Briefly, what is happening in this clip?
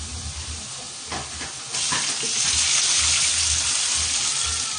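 Ground pork with onion and garlic sizzling in hot oil in a nonstick wok.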